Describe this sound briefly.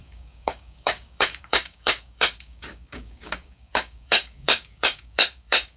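Rusty end cap of an old door closer struck with a hammer.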